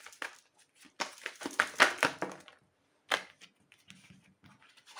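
A deck of tarot cards being shuffled by hand: a quick patter of card flicks and slaps, densest from about a second in to nearly three seconds. One sharper snap follows, then a few light taps.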